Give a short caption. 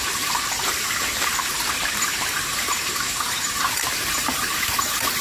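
Machete blade chopping and knocking at a clump of freshly dug roots.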